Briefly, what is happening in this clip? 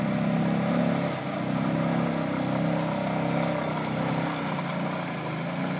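Honda Rincon ATV's single-cylinder engine running steadily as the quad is ridden slowly through mud and water.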